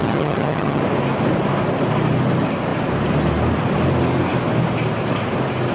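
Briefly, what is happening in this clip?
Heavy rain pouring onto a flooded street, a steady loud hiss.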